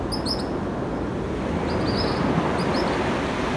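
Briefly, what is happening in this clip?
Small waves washing up on a sandy beach: two long swells of surf that build and fade away, with a few short, high chirps over them.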